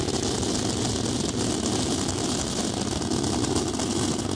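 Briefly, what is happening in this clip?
Daytime fireworks barrage: rapid aerial shell bursts and crackling that merge into a continuous, unbroken rumble.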